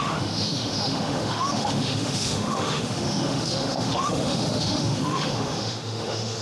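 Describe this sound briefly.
Barn swallows calling at the nest: a continuous run of short, high chirps.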